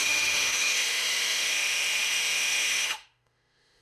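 Cordless Milwaukee M18 variable-speed angle grinder driving a pipe-polishing sanding-belt attachment, running free with no workpiece at its lowest setting, about 3,500 RPM: a steady run with several high, steady tones. It stops about three seconds in.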